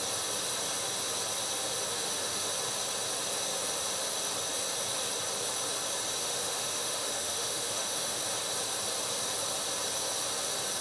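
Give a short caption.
Single-burner propane camp stove running with a steady hiss, heating a mess tin of water near the boil.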